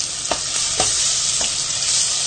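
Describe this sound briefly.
Green chilli and fennel paste sizzling as it fries in hot ghee in a stainless steel kadai, with a steady hiss. A steel ladle stirs it and clicks against the pan a few times.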